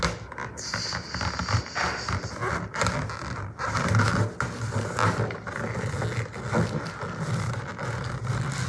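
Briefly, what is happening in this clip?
Irregular scraping, scratching and clicking handling noises, with short hissy rubs in between.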